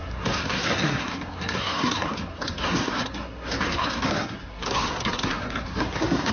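A steady low engine hum, as of a vehicle idling, under irregular clattering and knocking as pieces of scrap are handled and moved.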